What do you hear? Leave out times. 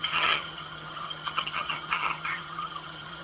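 An Amazon parrot calling.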